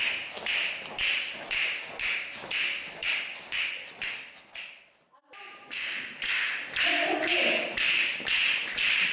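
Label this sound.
percussion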